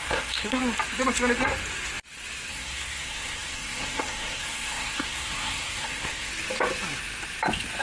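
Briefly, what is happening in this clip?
Scattered light clinks and knocks of steel bulldozer undercarriage parts, a track roller and its shaft, being handled and shifted by hand.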